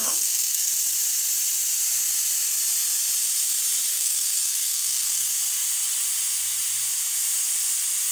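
Steam hissing loudly and steadily from a pressure cooker's vent as the whistle weight is lifted with a spoon to let the pressure out. It stops abruptly near the end.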